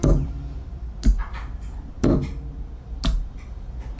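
Solenoid valves and their relay modules clicking open and shut, four sharp clicks about a second apart. The relays are switching the valves in a steady cycle, showing that the reworked Arduino control circuit is working.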